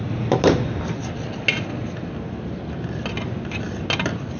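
Small metal hand tools clacking on a wooden tabletop as they are put down and picked up: a sharp knock about half a second in, another a second later, then lighter taps near the end.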